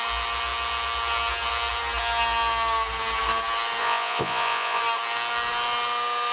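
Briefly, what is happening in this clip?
Corded oscillating multi-tool starting up and cutting through the plywood floor along a cabinet edge: a steady, loud buzz whose pitch sags several times as the blade is pressed into the cut.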